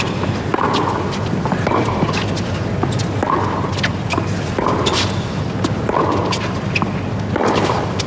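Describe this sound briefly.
Tennis rally.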